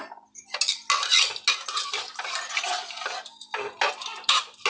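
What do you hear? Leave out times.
Water poured from a mug into an aluminium pressure cooker of curry.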